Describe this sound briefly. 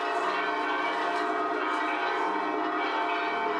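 Church bells ringing on and on, many overlapping tones at an even loudness.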